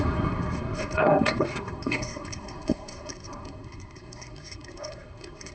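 Metal kitchen utensils clinking: one clear clink with a short ring about a second in, a second lighter one just after, then a few faint taps.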